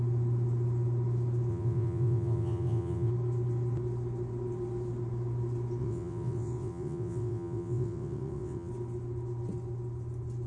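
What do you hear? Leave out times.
Steady deep hum of hydroelectric generating-station machinery.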